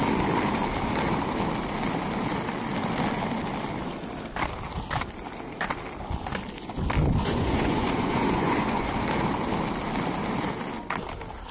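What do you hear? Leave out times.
Wheels rolling over a rough, patchy paved road.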